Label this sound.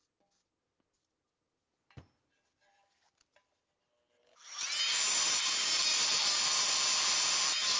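multi-tool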